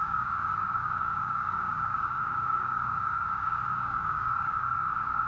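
Chorus of Brood V periodical cicadas: a steady, unbroken, high buzzing drone that does not rise or fall, with a faint low hum beneath it.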